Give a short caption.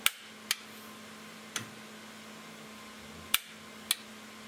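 A heavy metal processor book module of an IBM Power 595 server being slid out of its rack frame: a series of sharp metal clicks and knocks.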